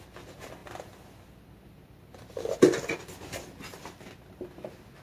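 Pages of a large picture book being turned and handled: soft paper rustles, loudest about three seconds in.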